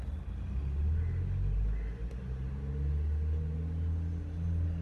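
A low, steady rumble with a faint hum whose pitch drifts slightly.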